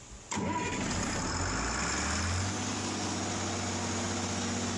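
Allis-Chalmers 3500 426 cubic-inch six-cylinder diesel engine starting about half a second in: it fires almost at once with a sudden loud onset, climbs in speed over the next two seconds, then settles into a steady idle.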